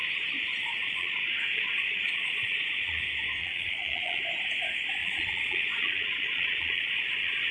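Steady, high-pitched insect drone that holds without a break.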